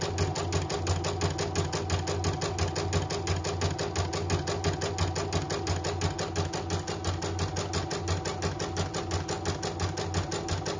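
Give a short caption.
CNY portable embroidery machine stitching at a steady speed, its needle bar giving a fast, even clatter with no pauses. It is the test run of a machine that had been completely dead and now works.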